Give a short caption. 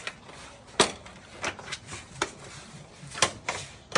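Plastic bumper trim on a GMC Sierra being pressed into place by hand, its clips popping on. About a dozen sharp clicks and snaps come at uneven intervals, with plastic rubbing between them.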